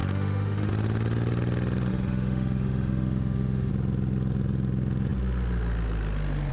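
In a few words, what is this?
tractor engine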